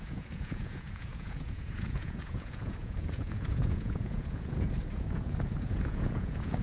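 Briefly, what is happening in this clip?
Wind buffeting an action camera's microphone while riding a mountain bike down a rough dirt forest trail, with a steady low rumble and frequent small rattles and knocks from the bike over the ground.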